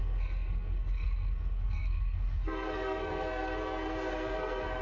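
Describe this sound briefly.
Train horns blowing in a montage of separate clips, each a long steady blast of several notes, over the low rumble of locomotives and passing trains.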